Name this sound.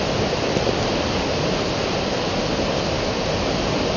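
stream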